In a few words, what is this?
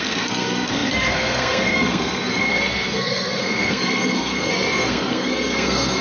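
vacuum cleaner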